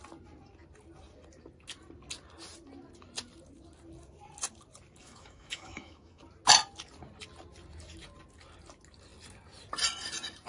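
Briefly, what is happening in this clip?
Curry being eaten by hand from a glass baking dish with a metal spoon in it.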